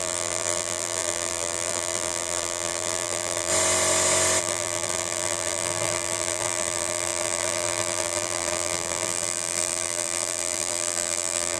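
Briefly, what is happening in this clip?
Steady mechanical whine from the carbon-cleaning equipment's pump.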